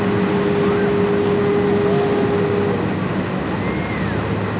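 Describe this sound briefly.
Steady low rumble and hum of engines or traffic over a noisy background.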